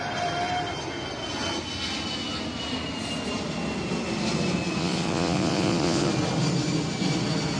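Jet engines of an AirAsia Airbus A320 climbing out after takeoff: a steady, loud roar that grows louder, with a high whine slowly falling in pitch.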